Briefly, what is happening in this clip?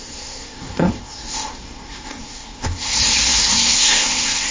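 A terracotta bowl being set down on pebble substrate: a sharp knock.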